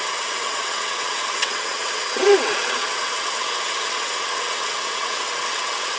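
Hot-air handpiece of a WEP 853 rework station blowing a steady hiss of air, coming on right at the start, as it heats the solder of a surface-mount chip on a circuit board.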